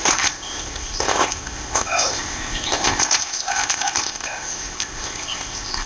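Four or five sharp clicks of Nerf blasters firing foam darts, scattered a second or more apart over quiet outdoor background.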